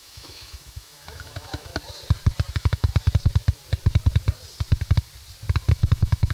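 Rapid runs of light clicks and taps, several a second, starting about one and a half seconds in, with a short pause near the end before a last run.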